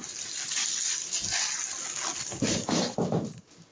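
Plastic packaging rustling and crinkling as items are handled and pulled out of a cardboard shipping box, with a few short louder rustles near the end before it goes quiet.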